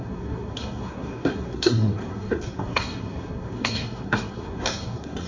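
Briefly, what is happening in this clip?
Spoons clicking and scraping against ceramic bowls during a meal.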